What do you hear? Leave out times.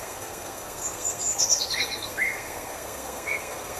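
Forest ambience.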